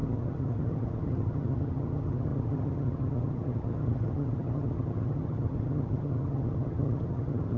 Niederaußem, powerplant - transformer station
hum and buzz of transformer station at powerplant Niederaußem near Cologne